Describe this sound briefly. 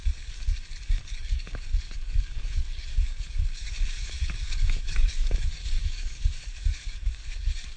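Mountain bike rolling along a leaf-covered dirt trail: tyres rustling and crunching through dry fallen leaves, over a constant low buffeting rumble of wind and trail vibration on the camera's microphone, with a few sharp clicks and knocks from the bike.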